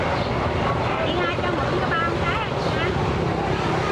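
A steady low vehicle engine hum from the street, with voices and a short laugh over it.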